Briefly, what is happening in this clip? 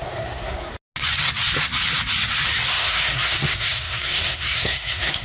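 A handful of fresh green leaves scrubbed back and forth over a wet cast-iron pot-lid griddle (sotttukkeong).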